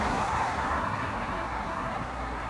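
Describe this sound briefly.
A vehicle driving past.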